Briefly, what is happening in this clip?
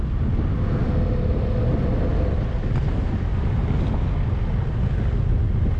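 Wind rushing over a helmet-mounted microphone while riding a motorcycle, with the bike's engine humming steadily and tyre and road noise underneath.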